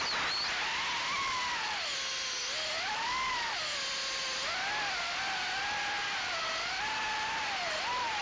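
Brushless motors and propellers of an Acrobrat FPV quadcopter, heard from its onboard camera, whining with a pitch that rises and falls repeatedly as the throttle changes.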